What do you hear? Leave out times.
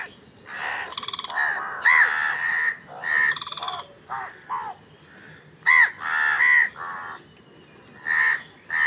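A flock of house crows cawing while squabbling over food: short caws in overlapping clusters, with a couple of brief lulls between them.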